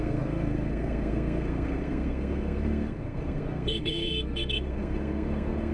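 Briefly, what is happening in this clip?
TVS Apache RTR 200 motorcycle engine running under way, with wind and road noise on the helmet-mounted mic.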